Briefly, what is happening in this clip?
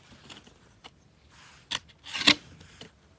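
Clear plastic blister tray of a DDR4 RAM kit being handled as a memory stick is taken out and turned over: scattered plastic clicks and short crinkling rustles.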